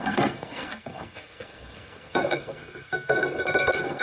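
A metal wire oven rack knocks once sharply as it is drawn out of the air fryer oven. From about halfway, a quickening run of ringing clinks follows as the rack knocks against a ceramic plate while the wedges are tipped off.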